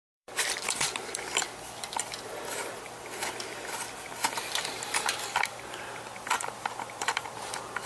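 Handling noise of a video camera being picked up and adjusted by hand: irregular sharp clicks and knocks with rubbing against the microphone, starting about half a second in after dead silence.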